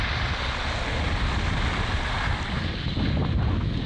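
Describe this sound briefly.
Wind rushing over an action camera's microphone during a downhill ski run, with the hiss of skis scraping across packed snow that swells and fades with each turn.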